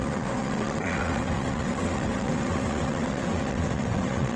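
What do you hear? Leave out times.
Steady mechanical hum with a constant low tone.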